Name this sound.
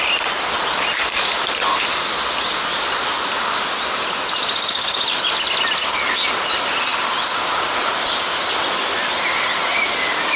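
birds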